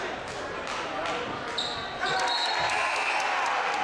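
Basketball bouncing on a hardwood gym floor amid crowd voices. A short high tone sounds about two seconds in, and then the crowd and players' voices grow louder.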